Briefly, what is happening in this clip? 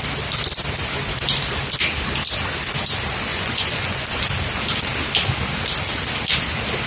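Rainwater dripping close by: quiet, irregular sharp drips throughout.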